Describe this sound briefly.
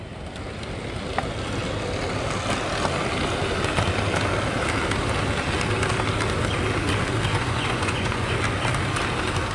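HO-scale model train rolling close past: its wheels rattle and click over the track.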